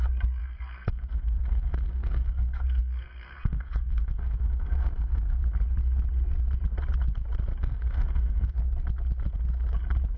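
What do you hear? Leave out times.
Downhill mountain bike ride: steady wind rush on the bike-mounted camera's microphone, with the tyres rumbling and the bike rattling over a dirt trail. The noise dips briefly a few times.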